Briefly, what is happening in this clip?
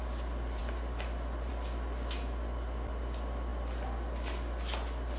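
Steady low workshop hum with scattered light clicks and taps as glue is spread by hand over hardboard sheets for laminating.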